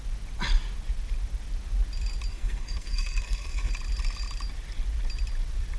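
Wind rumbling on the microphone, with one sharp knock about half a second in. From about one and a half seconds in, a Penn fishing reel's drag buzzes with rapid clicks for a couple of seconds as the hooked marlin pulls line off it.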